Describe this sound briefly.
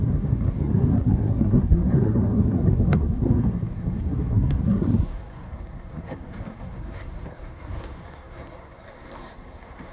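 Kayak moving on a lake: water lapping and paddling noise.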